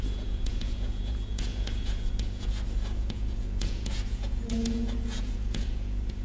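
Chalk writing on a blackboard: irregular taps and short scratchy strokes as letters are formed, over a steady low hum.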